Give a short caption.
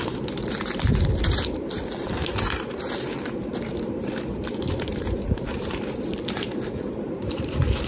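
Small plastic bags of metal jewelry findings (bead caps) being handled and sorted, with irregular crinkling and small clicks over a steady low background hum.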